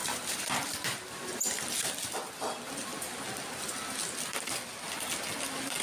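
Clear plastic packaging wrap crinkling and tearing as it is pulled off a cardboard box, an irregular run of sharp crackles and rustles.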